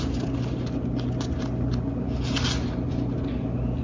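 A book being handled and its pages leafed through to check the page count: a few light clicks and taps, then a short rustle of pages about two and a half seconds in, over a steady low hum.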